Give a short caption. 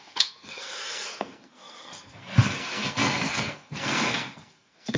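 Handling noise close to the microphone: a few sharp clicks and knocks mixed with stretches of rubbing and rustling, as a person moves about and handles things at arm's length.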